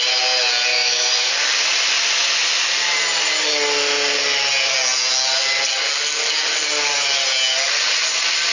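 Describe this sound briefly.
Corded angle grinder running with its disc against wooden pallet boards, grinding the wood. It runs continuously, its motor pitch sagging and recovering again and again as the disc bites into the wood.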